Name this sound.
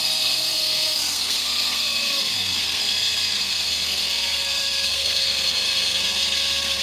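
car engine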